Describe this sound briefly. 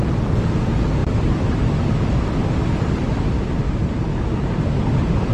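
Small forest waterfall cascading over rocks into a pool: a steady, deep rush of falling water.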